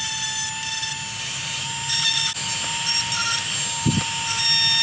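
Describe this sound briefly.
Small handheld rotary tool with a pink grinding stone running with a high, steady whine, grinding in short spells against the edge of a thin metal shim ring.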